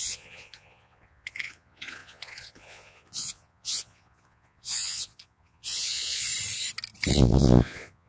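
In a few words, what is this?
spray can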